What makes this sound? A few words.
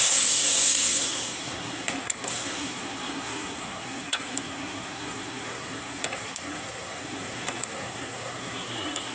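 brake adjuster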